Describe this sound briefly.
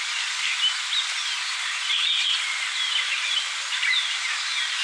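Small birds chirping and calling over faint outdoor ambience.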